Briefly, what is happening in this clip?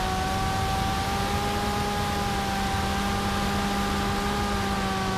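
Electric motor and propeller of a TBS Caipirinha flying wing, heard from the onboard camera: a steady whine whose pitch wavers slightly with throttle, over a hiss of rushing air.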